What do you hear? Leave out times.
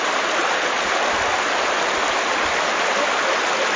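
Steady rushing of river rapids, water flowing fast over stones.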